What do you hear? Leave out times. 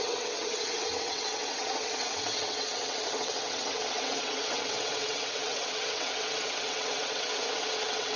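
Handheld electric drill running steadily with a hole-saw core bit grinding into a granite slab: a steady motor whine over gritty stone-scraping noise.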